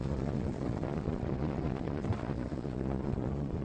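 Steady wind buffeting the microphone, a continuous low rumble.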